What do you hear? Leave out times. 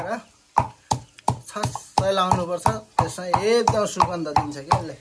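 Wooden pestle pounding cloves and small cardamom pods in a wooden mortar.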